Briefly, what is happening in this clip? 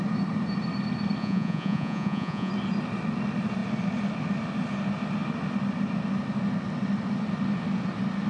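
Propane burner of a metal-melting furnace running with a steady roar.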